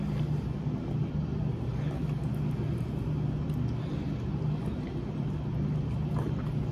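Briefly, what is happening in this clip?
Steady low hum, with a few faint crinkles of a small plastic soy sauce packet being handled and torn open.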